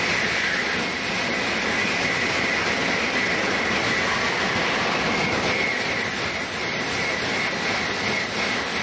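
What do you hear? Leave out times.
Tokaido Shinkansen bullet train passing close at speed: a steady, loud rush of wheels on rail and air.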